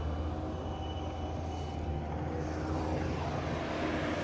Ames, IA, USA - Coming Soon: Stadium View Student Living...